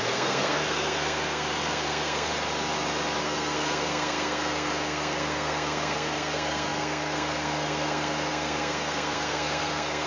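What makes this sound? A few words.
sawmill engine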